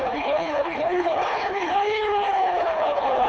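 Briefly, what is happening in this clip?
Speech: a man talking steadily, television football match commentary.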